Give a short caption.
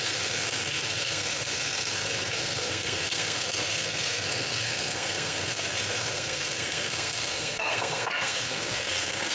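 Prawn shells and leek-wrapped fish rolls sizzling in a small stainless steel frying pan, a steady hiss.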